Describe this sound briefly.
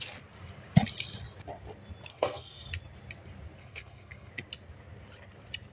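Eating sounds: chewing rice and curry.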